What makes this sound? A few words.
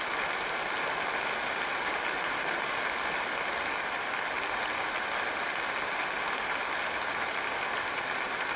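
applause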